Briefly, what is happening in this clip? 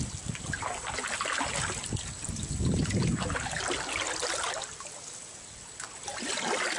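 Kayak paddle strokes in calm water: the blades dip and splash.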